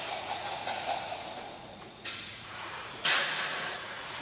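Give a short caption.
Metal buckets struck in two pairs of sharp hits, each ringing briefly, over a rougher scraping and rustling noise and a steady low hum.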